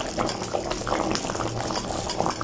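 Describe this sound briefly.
Thick tamarind-and-masala gravy bubbling at the boil in an open kadai: many small irregular pops and blips, a few of them louder.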